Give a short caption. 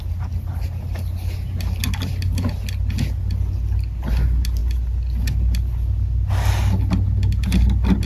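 Small clicks and scraping of stiff electrical wires and a plastic wire nut being handled and twisted on to join a dimmer switch's red lead to a black house wire, over a steady low hum.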